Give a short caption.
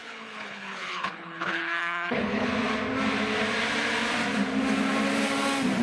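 Hill-climb sports prototype race car engines at high revs. A rising rev is heard first.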